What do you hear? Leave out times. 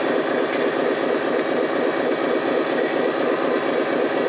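Hydraulic pump of a 1/14 LESU 8x8 RC dump truck running steadily as the tipper bed lowers, a steady high whine over an even mechanical hum.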